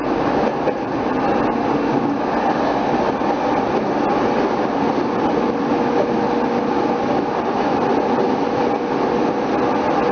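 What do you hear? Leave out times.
Saikyo Line commuter train running steadily at speed, heard from inside the carriage: an even rumble of wheels on rail and car noise.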